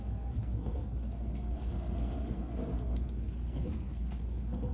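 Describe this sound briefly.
Moving commuter train heard from inside the carriage: a steady low rumble of wheels on rails.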